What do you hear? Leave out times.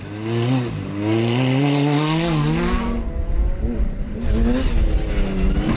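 Rally car engines revving hard up and down through the gears as cars pass one after another.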